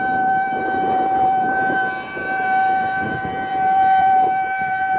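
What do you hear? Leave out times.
Federal Signal 2001-SRNB rotating siren sounding a steady single tone during a test, its loudness dipping now and then as the head turns away.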